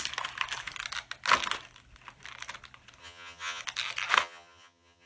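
Clear plastic toy packaging crackling and crinkling as fingers work at it to free small figures, with two louder snaps, about one and a half seconds in and again near the end.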